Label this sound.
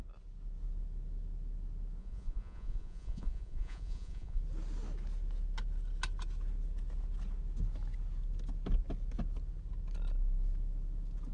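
car engine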